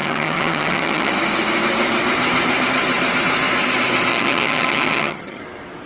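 Aristo-Craft large-scale model diesel locomotive's electric motors and gearing running in reverse under radio control: a steady whirr that grows slightly louder, then cuts off suddenly about five seconds in as the throttle is shut.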